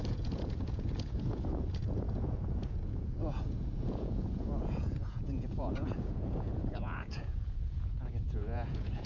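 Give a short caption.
Cannondale mountain bike clattering and rattling over rocky, uneven ground, with a constant rumble of wind buffeting the handlebar camera's microphone.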